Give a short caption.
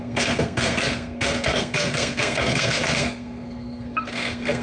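Typewriter keys striking in quick bursts of typing.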